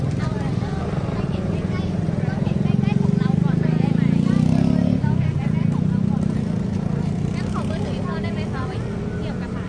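A motor vehicle's engine running close by as a low, steady drone. It grows louder to a peak about three to five seconds in, then eases off, under people talking.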